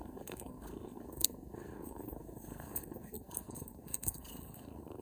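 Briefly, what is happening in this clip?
Brown tabby kitten purring steadily close to the microphone, with short high mews now and then, the sound of a kitten seeking affection. A few sharp clicks.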